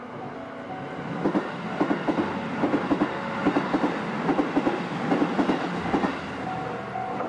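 Shin-Keisei electric commuter train passing over a level crossing, its wheels clattering over the rail joints in quick pairs of beats for about five seconds from a second in, then easing off.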